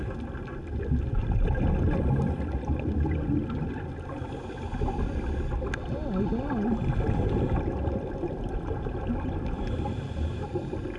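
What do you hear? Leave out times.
Muffled underwater sound through a camera housing: scuba regulator breathing.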